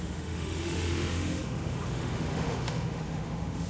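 A motor vehicle engine running steadily, with a low hum and street noise around it.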